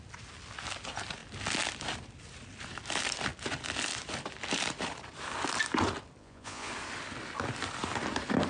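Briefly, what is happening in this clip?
Airy, foamy slime being stretched and squeezed by hand, crackling and popping as its sticky air pockets pull apart and burst.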